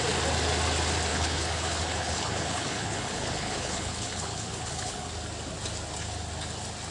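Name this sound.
minibus engine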